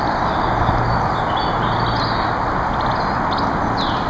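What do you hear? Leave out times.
Woodland ambience: small birds chirping faintly over a steady rushing background noise with a low hum.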